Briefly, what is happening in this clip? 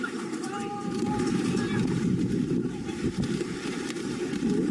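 Wind and rain noise buffeting an outdoor camera microphone in wet weather: a rough, uneven low rumble that surges in gusts, with faint calls from voices on a football pitch underneath.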